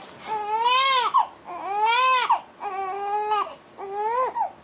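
Newborn baby crying in four wails, each rising and falling in pitch, then falling quiet near the end.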